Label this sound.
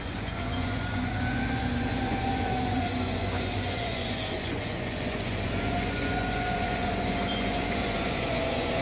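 engine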